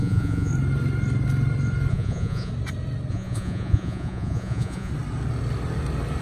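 Steady low rumble of road vehicles, with a motorcycle engine drawing closer near the end.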